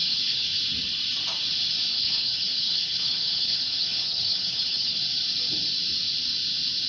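Loud, steady hiss of rushing air, most likely ventilation air blowing through a flexible duct. It runs unchanged while the welding arc is struck on the stainless-steel pipe, so the arc itself is barely heard.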